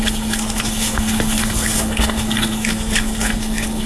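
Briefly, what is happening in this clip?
Cat eating wet canned food from a glass bowl.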